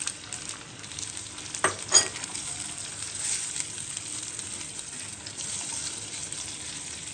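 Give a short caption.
Beaten eggs sizzling in hot oil in a nonstick pan, stirred and scrambled with a silicone spatula.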